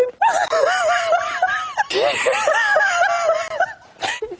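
A woman laughing in high-pitched, wavering peals: two long runs with a short break about two seconds in, and a brief last burst near the end.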